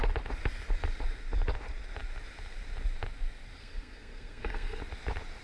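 Wind buffeting the microphone over waves washing against a rock ledge, with irregular sharp clicks and knocks scattered throughout.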